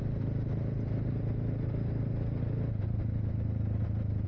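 Motorcycle engine running at a steady cruise with a low, even hum, heard from the rider's own bike along with road rumble.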